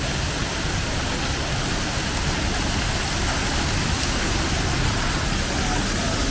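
Water from a large fountain splashing steadily into its pool.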